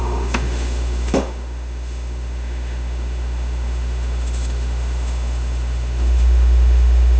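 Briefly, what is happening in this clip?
Steady low mains hum from an amplifier's phono input.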